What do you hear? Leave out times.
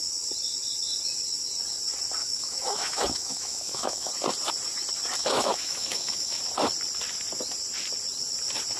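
Steady, high-pitched chorus of insects such as cicadas or crickets.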